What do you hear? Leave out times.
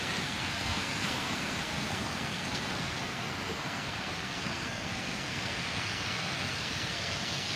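Ocean surf breaking and washing up a sandy beach, a steady even rush of noise.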